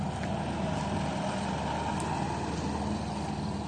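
Engine of a box delivery truck running steadily with a low drone as the truck drives slowly past.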